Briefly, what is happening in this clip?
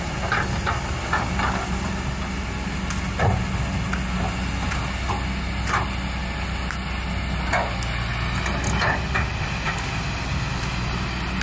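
A heavy engine idling steadily.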